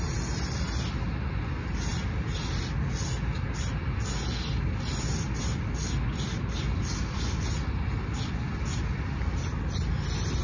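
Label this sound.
spray can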